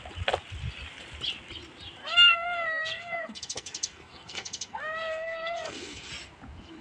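A small grey cat meows twice. Each meow is drawn out, about a second long, and the two come about a second and a half apart.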